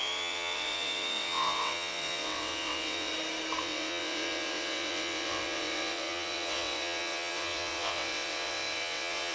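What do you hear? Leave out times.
Handheld electric mixer frothing warm milk in a narrow stainless-steel jug, standing in for an espresso machine's steam wand. After a few light knocks.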